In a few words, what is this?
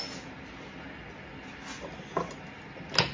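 animal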